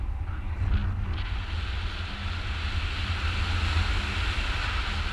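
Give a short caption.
Wind rushing over a GoPro action camera's microphone in flight under a paraglider: a steady deep buffeting rumble with a hiss above it.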